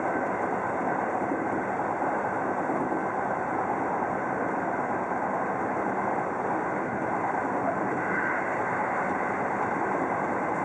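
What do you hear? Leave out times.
Seibu commuter electric train running along the track, heard from inside the front cab: a steady rumble and rush of wheels on rails.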